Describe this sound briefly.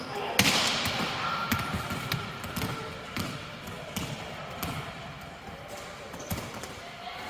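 Volleyballs being struck by hands and forearms and bouncing on a sports-hall floor, irregular smacks and thuds from several balls at once, over the voices of players calling and chatting, echoing in a large hall.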